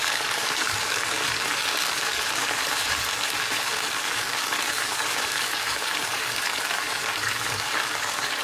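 Oil sizzling steadily in a hot cast-iron skillet around a whole chicken, with scattered faint crackles as leek and potato pieces are tucked in.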